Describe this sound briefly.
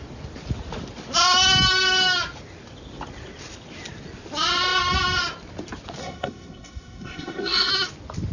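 Zwartbles lambs bleating.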